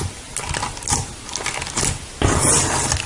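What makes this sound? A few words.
slime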